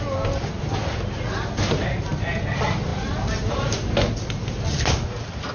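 Indistinct voices talking over steady low background noise, broken by three sharp knocks about two, four and five seconds in; the knock near four seconds is the loudest.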